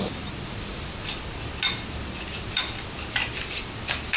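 A few faint, short clicks of pistol parts being handled as the recoil spring and its guide rod are fitted back into a BBM Bruni GAP blank-firing pistol during reassembly.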